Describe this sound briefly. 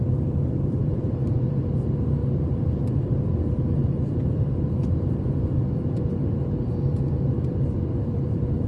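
Steady cabin roar of a Boeing 737-700 airliner on its landing approach, heard from a window seat over the wing: engine and airflow noise, with a steady tone held over it.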